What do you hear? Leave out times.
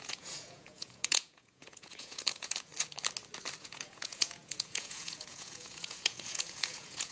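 Plastic food packet crinkling as it is handled to get the food out.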